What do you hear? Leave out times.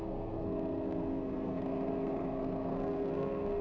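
Kubota KX080-3 excavator's diesel engine running under working load while the bucket digs, heard from inside the cab.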